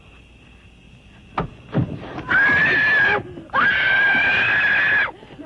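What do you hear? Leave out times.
A high-pitched voice screaming over and over.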